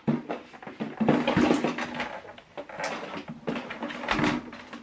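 A plastic soundbar being handled, turned over and set down on a tabletop, with irregular knocks, scrapes and cable rubbing, and a heavier knock near the end.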